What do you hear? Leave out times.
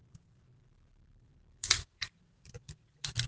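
Clear green glitter slime being squeezed, stretched and poked by hand, giving off many irregular sharp clicks: really clicky.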